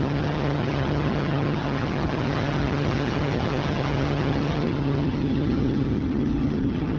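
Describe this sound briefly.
Heavy wind rushing over the microphone of a sport motorcycle riding at speed, with the bike's engine note faint underneath.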